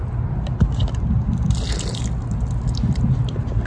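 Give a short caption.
Spent cardboard firework boxes being handled and set down on wet pavement.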